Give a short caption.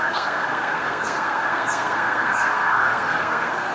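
Steady distant city traffic hum, swelling slightly a couple of times.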